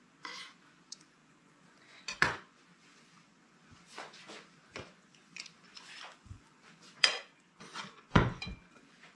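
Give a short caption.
Scattered knocks and clinks of kitchen utensils: a kitchen knife tapping and scraping against a glass bowl and being laid on a wooden chopping board.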